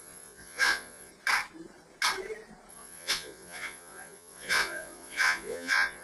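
About eight sharp single clicks of a computer mouse at uneven intervals, some of them faint.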